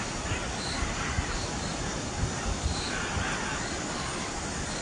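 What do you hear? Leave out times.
Outdoor forest ambience.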